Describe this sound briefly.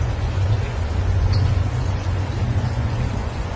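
Steady rain falling.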